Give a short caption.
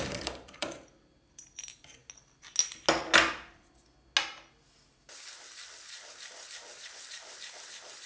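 Workshop handling noises of aluminum tube pieces and a small pipe cutter: sharp metallic clicks and clinks.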